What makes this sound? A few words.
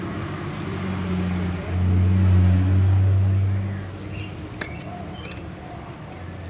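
spoon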